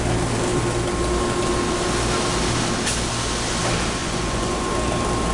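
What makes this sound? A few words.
factory machinery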